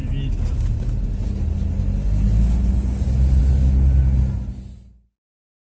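Minibus engine and road noise heard from inside the cabin, a steady low drone that fades out to silence about four and a half seconds in.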